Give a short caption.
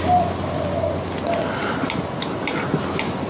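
A few faint ticks and creaks from a steel ring spanner and draw bolt under heavy load, straining to pull a #3 Morse taper arbor out of a tight taper socket.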